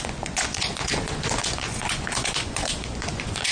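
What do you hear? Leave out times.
Crisp clear plastic bag around a squishy toy crinkling as fingers squeeze the toy through it, in repeated bursts of sharp crackles.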